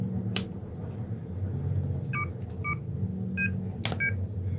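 Smartphone dial-pad key tones: four short two-tone beeps in the second half as keys on the phone's dialer are pressed while it is squeezed into a clear plastic case. Two sharp clicks of the case snapping onto the phone, one about half a second in and one near the end.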